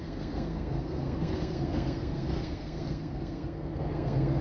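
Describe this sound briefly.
Inside a moving Scania K230UB single-deck city bus: its five-cylinder diesel engine runs steadily, its note rising and falling as the bus speeds up and changes gear, over road noise and rattling of the interior fittings.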